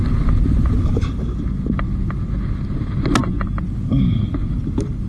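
Steady low wind rumble on the microphone, with scattered light clicks and one sharp knock about three seconds in, as a gaff is swung at a hooked bluefish thrashing at the surface.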